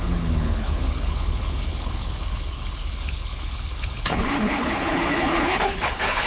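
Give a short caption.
Starter cranking the long-parked 1949 Plymouth's flathead six-cylinder engine in several long bursts with short pauses between, the engine turning over as it is coaxed to start.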